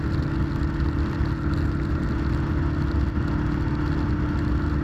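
Suzuki GS500's air-cooled parallel-twin engine running at a steady cruising speed, pitch unchanging, under a constant rush of wind and wet-road noise.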